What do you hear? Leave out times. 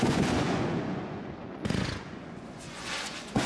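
Fireworks display.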